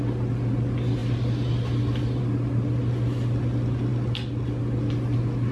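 A steady low hum, with two light clicks, one about four seconds in and one near the end.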